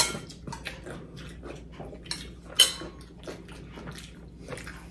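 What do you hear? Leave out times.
Two people eating noodle soup: slurping and chewing, with utensils clicking and clinking against ceramic bowls many times.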